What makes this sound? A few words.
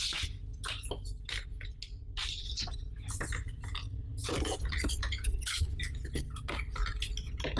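paper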